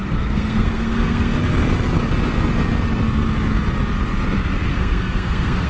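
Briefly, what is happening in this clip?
Sport bike engine running steadily under way.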